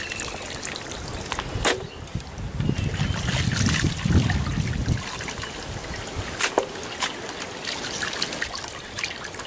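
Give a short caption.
Hands washing raw chicken pieces in a metal basin of water.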